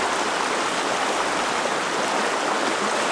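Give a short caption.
A fast, shallow creek rushing over rocks: a steady, full rush of water.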